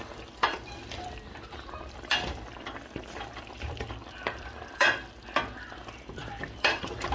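Pork belly and small potatoes being stirred in a stainless steel pan over a low sizzle. A utensil and the pieces knock against the pan irregularly, about eight sharp knocks, the loudest a little past halfway.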